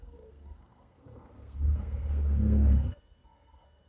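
A hand brushing and rubbing against the camera's microphone makes a deep rumbling handling noise. It swells about two seconds in and cuts off suddenly just after three seconds.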